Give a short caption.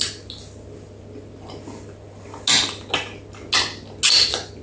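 Close-miked wet mouth sounds of eating by hand: a soft click.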